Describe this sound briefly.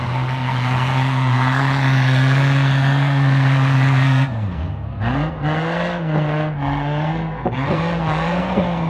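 Off-road 4x4 engine revving hard while its wheels spin up a snowy, muddy hill.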